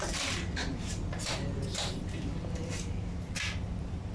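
About five light taps and rustles of hands placing small pieces on a mounting board, the first the loudest, over a low steady hum.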